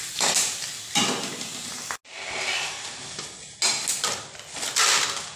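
Dried potato chips frying in hot oil in a kadhai, the oil sizzling while a slotted metal spoon stirs them, scraping and knocking against the pan several times, then lifting them out.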